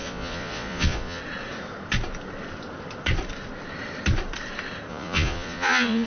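Goat ribs being chopped with a heavy blade on a wooden block: seven sharp, even strokes, a little over one a second.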